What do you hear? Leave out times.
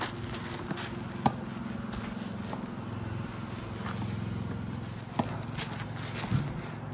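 Tennis ball being stopped and hit with rackets and bouncing on gravel during a slow rally.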